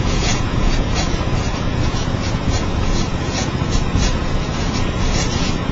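Felt-tip marker writing on paper, a quick run of short, irregular strokes as letters and numbers are drawn.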